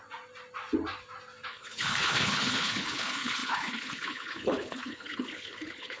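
Water pouring from a brass tap into a plastic bucket, starting suddenly about two seconds in after a single knock, and easing slightly as the stream thins. The outlet's booster pump is still switched off, so no pump is heard with the flow.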